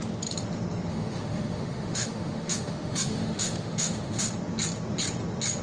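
Hand socket ratchet clicking as it backs out a bolt on an engine: a few faint clicks at first, then a steady run of clicks, a little over two a second, from about one and a half seconds in.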